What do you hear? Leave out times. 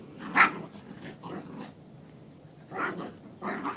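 A cockalier puppy and a Chihuahua play-fighting: on-and-off growling broken by several short, sharp barks.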